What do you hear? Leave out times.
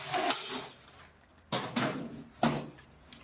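Steel scraper dragged across wet foam concrete in a mould, levelling the top of the blocks: a run of scraping strokes with a few sharp knocks in between.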